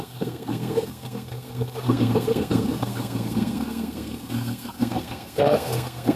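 Cordless reciprocating saw running and cutting through wood framing studs, a steady motor sound whose texture shifts as the blade bites. The jack studs at a door opening are being cut back because they were framed an inch and a half too long.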